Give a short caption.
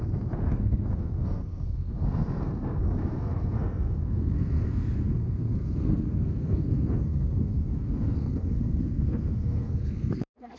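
Wind buffeting an action camera's microphone on a moving motor scooter: a heavy, steady low rumble with irregular gusts, the scooter's engine and road noise running beneath it.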